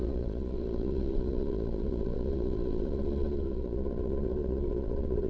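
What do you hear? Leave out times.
Narrowboat's diesel engine running steadily at cruising speed: a constant low drone with a steady hum.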